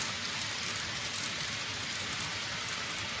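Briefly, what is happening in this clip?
Model trains running on a layout's track: a steady rushing noise of small wheels on rails and little motors.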